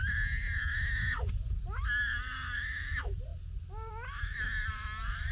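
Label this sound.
child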